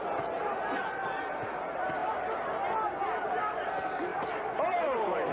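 Arena crowd at a boxing match: a steady hubbub of many voices, shouting and calling out, with one louder swooping shout near the end.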